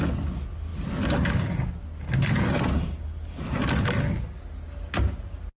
El sonido de un cajón al abrir y/o cerrar.
desing, field-recording, sound